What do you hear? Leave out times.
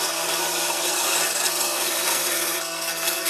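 Bandsaw running steadily and cutting a curve through a wide panel of glued-up wooden boards: a continuous motor hum under the hiss of the blade in the wood.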